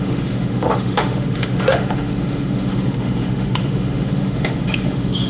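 Eating sounds: a plastic fork clicking and scraping in an aluminum foil pan of food, with chewing, a few sharp clicks about a second or two in and fainter ticks later. A steady low hum runs underneath.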